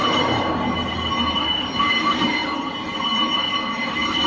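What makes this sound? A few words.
sandpaper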